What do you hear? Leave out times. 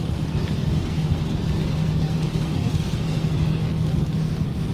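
Inside a car driving in heavy rain: a steady engine hum and road noise, with rain and spray hissing against the windshield and body.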